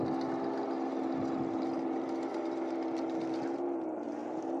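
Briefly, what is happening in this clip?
Heng Long RC King Tiger tank's multi-function unit playing a simulated tank engine sound through its speaker as the model drives, the engine pitch dipping and climbing again a few times with the throttle.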